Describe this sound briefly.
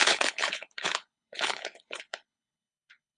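Plastic snack bag being torn open and crinkled.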